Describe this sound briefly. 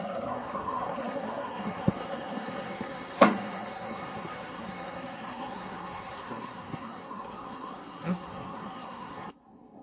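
Car engine idling steadily, with knocks and bumps from the phone being handled.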